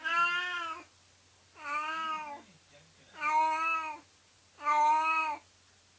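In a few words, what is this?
cat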